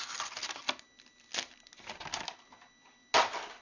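Sealed trading-card packs being handled: a string of rustles and light clicks, with one sharp, loud knock about three and a half seconds in. A faint high-pitched whine from a PC fan runs underneath.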